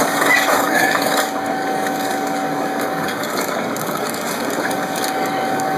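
Steady hum and water noise from aquarium equipment running, with a few handling rustles and clicks in the first second or so.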